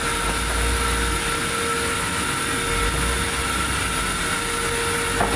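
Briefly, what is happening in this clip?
Band sawmill running and its blade sawing through a large meranti log, a steady whine over a hissing noise. The noise drops a little and comes back several times as the cut pauses and resumes.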